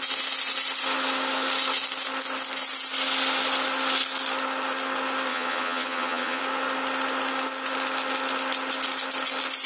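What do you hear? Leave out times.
High-voltage arc from a MOSFET-driven flyback transformer, hissing and crackling.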